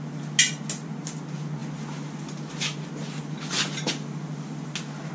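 Scattered metal clinks and clanks of bolts, washers and hand tools being handled at an engine stand's mount, about seven separate knocks over a steady low hum.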